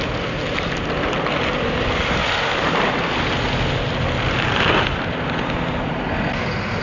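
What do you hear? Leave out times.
Wind buffeting the microphone over a steady low engine hum.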